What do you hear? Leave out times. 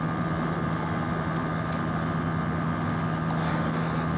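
Steady room hum with a low drone, picked up by a phone microphone.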